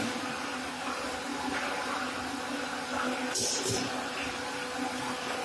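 Fly ash brick plant machinery running with a steady hum. Two short, sharp noises come close together a little after the middle.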